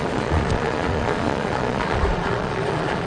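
Lottery drawing machine mixing numbered balls: a steady rattle with a few faint ticks.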